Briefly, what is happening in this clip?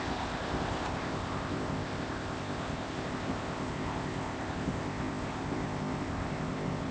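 Steady rush of a mountain stream and small waterfall running over rocks.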